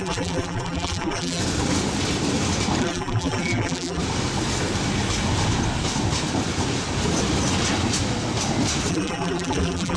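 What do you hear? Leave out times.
Freight train of GBRf bogie hopper wagons rolling steadily past, a continuous rumble with the wheels clattering and clicking on the track.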